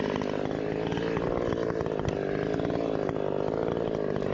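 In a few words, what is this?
chainsaw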